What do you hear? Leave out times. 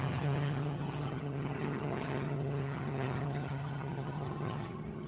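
A low-flying aircraft passing overhead.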